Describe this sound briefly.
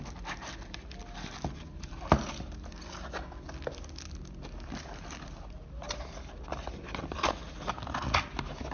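Small paperboard box being handled and unpacked: card flaps and inserts rustling and scraping, with sharp clicks and snaps scattered throughout.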